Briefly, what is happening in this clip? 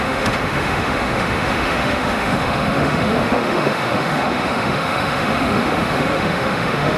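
Fire engine's engine and pump running steadily, a constant drone with a thin, steady whine above it, with voices faint in the background.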